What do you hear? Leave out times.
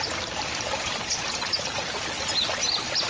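Shallow rocky stream running over stones in a steady rush of water. Short, quick high chirps of small birds come in runs several times over it.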